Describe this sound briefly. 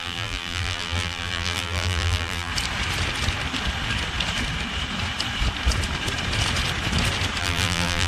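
Moving passenger train running on the track, with steady rumble and wheel clatter.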